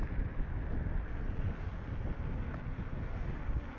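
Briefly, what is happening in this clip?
Wind buffeting the microphone of a camera riding on a moving bicycle: a loud, rough, steady rush with its weight low down, rising and falling unevenly.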